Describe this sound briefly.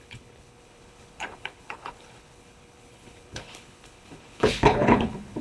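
Eaton Posi limited-slip differential case being handled and set down onto a shaft held in a bench vise: a few light metal clicks.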